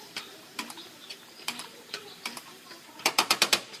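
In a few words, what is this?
air hammer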